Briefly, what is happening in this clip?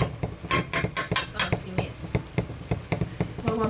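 Butter and garlic-basil sauce sizzling in a metal pot while a fork and spoon stir it, scraping and clinking against the pot in two quick runs of taps.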